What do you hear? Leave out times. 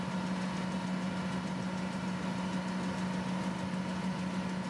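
Kubota DC-108X rice combine harvester running steadily as it cuts. Its diesel engine holds one constant pitch throughout, a steady hum with no rise or fall.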